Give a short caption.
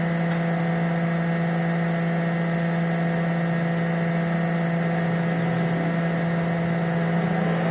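Steady electrical hum: one low tone with several fainter higher tones above it, unchanging throughout.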